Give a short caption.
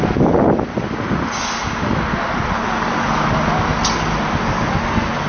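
Alexander Dennis Enviro400 double-decker bus's diesel engine running steadily at a stop.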